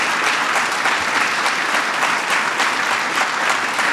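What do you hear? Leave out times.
Audience applauding.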